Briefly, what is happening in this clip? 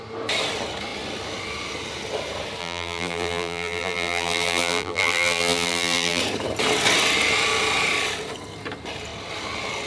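1/10-scale RC drift car's small electric motor whining as the car drives and slides.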